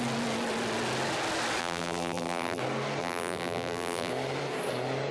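Diesel semi truck doing a burnout: the engine runs hard at high revs while the rear tyres spin in a cloud of smoke. From about halfway in, the engine note surges and drops under two times a second, with a high whistle rising and falling alongside it.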